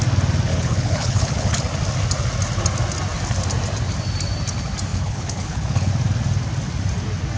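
Steady low rumble with scattered light crackles and clicks from a young long-tailed macaque picking at a dry, crumbling tree stump.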